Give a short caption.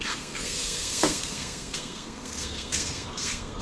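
Marinated mutton leg being laid on an oiled grill grate over hot charcoal.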